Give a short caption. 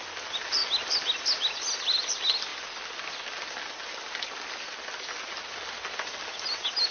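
Steady hiss of rain falling on a lake.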